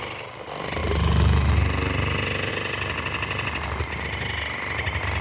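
Percussive massage gun running with a steady, rapid buzz, starting about half a second in.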